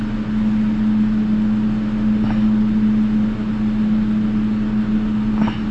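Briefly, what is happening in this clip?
A steady mechanical hum on one low pitch, like a small fan running.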